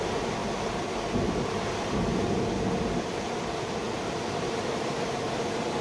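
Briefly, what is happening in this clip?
Waste-tire rubber powder production line running: a loud, steady noise of grinding mills and conveyors, with a faint hum in the first part.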